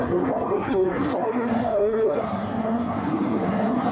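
Engines of a pack of autograss racing cars revving hard together on a dirt track, their pitch repeatedly rising and falling as they accelerate away.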